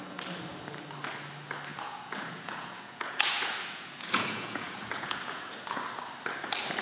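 Table tennis rally: the celluloid ball's sharp clicks off paddles and table at an irregular pace of about two a second, each echoing in a large hall.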